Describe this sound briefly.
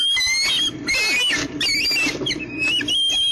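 Eagles calling at the nest.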